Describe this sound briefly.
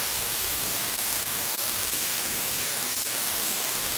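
Steady white noise: an even, unchanging hiss, brightest in the high treble.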